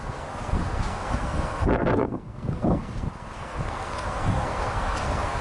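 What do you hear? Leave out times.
Footsteps on a paved, partly snowy sidewalk as the person holding the camera walks.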